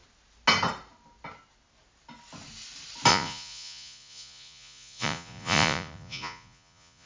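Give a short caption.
The metal spit and wheel ends of a countertop rotisserie oven clank and knock as the hot chicken is lifted out of the oven and set down. There are several sharp strikes.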